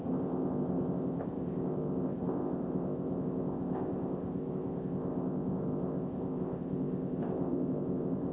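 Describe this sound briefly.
Battle soundtrack of continuous rumbling gunfire and artillery.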